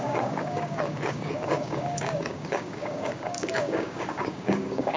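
Close-up wet chewing and lip smacking on chicken curry, with many sharp mouth clicks, the loudest a little before the end.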